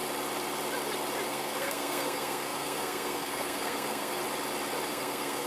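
Crane truck's engine idling steadily, an even hum with a couple of faint ticks about two seconds in.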